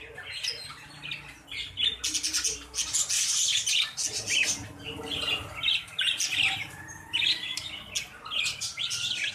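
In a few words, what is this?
budgerigar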